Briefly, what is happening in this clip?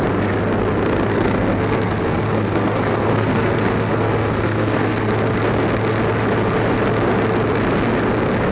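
A vehicle engine running at a steady speed, very loud, with a steady low hum over a dense rushing noise.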